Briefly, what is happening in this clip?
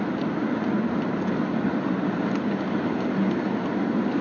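Steady rumble of a column of snow plow trucks driving over a slushy road, slowly growing louder as they approach, with a few faint ticks.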